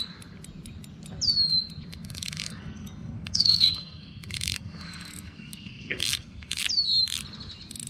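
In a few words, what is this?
bird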